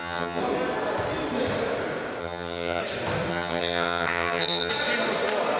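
Basketball court sounds in an echoing gym: a basketball bouncing on the floor and players' voices, with several short, high squeaks from about halfway on.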